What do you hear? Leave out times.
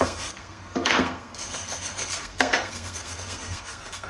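Washing up by hand at a stainless steel sink: a sponge scrubs wooden boards and lids, with irregular knocks of boards and containers against each other and the sink, and water splashing as they are rinsed.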